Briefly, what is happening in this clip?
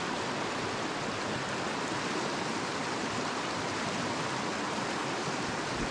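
Mountain creek water rushing steadily.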